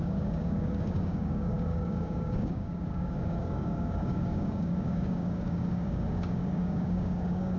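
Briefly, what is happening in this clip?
Untuned rally car's engine running hard under load on a gravel road, heard from inside the cabin, with steady tyre and gravel noise.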